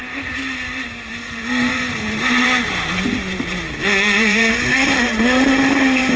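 The steady hum of a multicopter drone's motors, with a rally car's engine coming through the corner. The engine grows louder from about one and a half seconds in, drops in pitch as the car brakes and shifts down, then rises again as it accelerates away near the end.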